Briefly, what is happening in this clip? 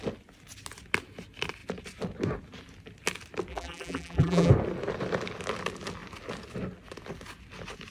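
Blocks of gym chalk crunching and crumbling as they are squeezed and crushed by hand into a heap of chalk powder: a steady dry crackle.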